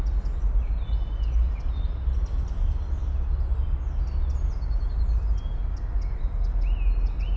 Schloßpark Buch, Berlin - Schlossparkgraben, water outflow, ambience
Berlin, Schlosspark Buch. The water of river Panke feeds two ponds in the park, which is a natural reserve (Naturschutzgebiet) together with the nearby Buch forest.
(Sony PCM D50, DPA4060)
27 March 2019, 09:00